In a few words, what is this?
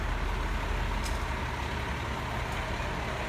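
fire truck engine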